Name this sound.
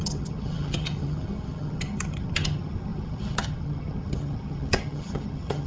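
fingers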